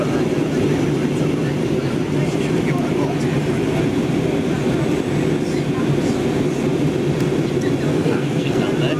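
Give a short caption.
Steady cabin noise inside an Airbus A320-family airliner during its descent: an even, low drone of the jet engines and the air rushing past the fuselage, heard from a window seat.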